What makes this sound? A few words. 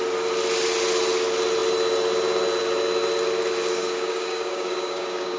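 vacuum cleaner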